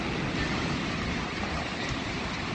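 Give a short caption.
Strong storm wind rushing steadily through trees and buffeting the microphone.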